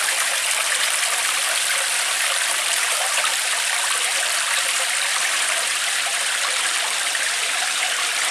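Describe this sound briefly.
Steady rushing of a mountain stream's water.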